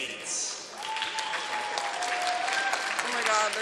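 Audience clapping, growing denser about a second in, with a long held cheering call over it.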